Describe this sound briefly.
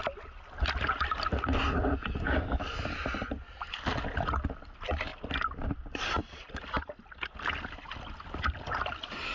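Water splashing and sloshing against a boat hull at the waterline as it is scrubbed by hand with a scrub pad, in a run of irregular sharp splashes over a low rumble of moving water, heard right at the water surface.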